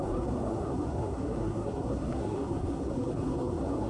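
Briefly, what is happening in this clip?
Small electric boat motor driving an egg-shaped propeller, running steadily with a constant low hum over a wash of noise.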